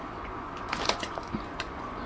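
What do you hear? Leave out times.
Crunching and chewing of Andy Capp's Fire Fries, crisp snack sticks, with the foil snack bag crinkling.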